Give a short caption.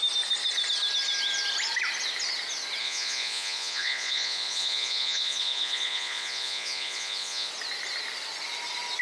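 Many birds chirping and whistling together in a dense, unbroken chorus of short calls. Now and then a faint, very high, thin buzz comes and goes behind it.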